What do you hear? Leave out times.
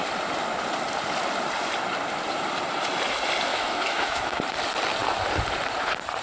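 Shallow, stony river water running steadily, with cattle wading through it.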